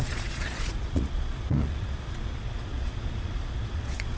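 A tarot deck being handled and shuffled by hand: a soft rustle of cards, one thump about one and a half seconds in, and a few faint card clicks near the end.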